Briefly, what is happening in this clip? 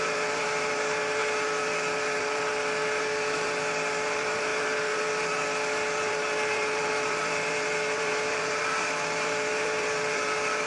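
RC helicopter's motor and rotors heard up close from a camera mounted on the machine in flight: a loud, steady whine at an unchanging pitch.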